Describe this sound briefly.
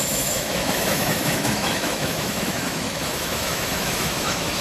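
Freight train cars rolling steadily past at trackside, with a continuous rumble and rattle of steel wheels on rail.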